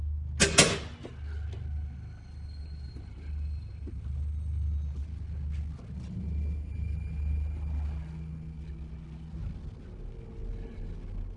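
A steady low rumble, with two sharp bangs in quick succession about half a second in, followed by faint thin high tones.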